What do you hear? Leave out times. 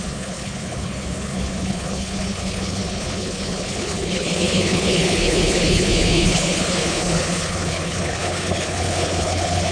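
Diesel engines of heavily loaded trucks crawling slowly uphill, a steady low drone, over the hiss of heavy rain and tyres on the wet road.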